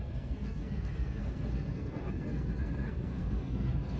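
Steady low rumble of a diesel-hauled passenger train passing a level crossing, heard from inside a car together with the car's own engine.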